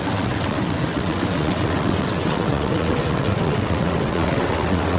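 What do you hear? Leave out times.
Vishal combine harvester running steadily.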